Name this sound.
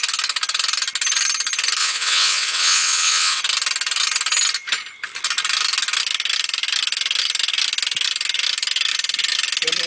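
hoist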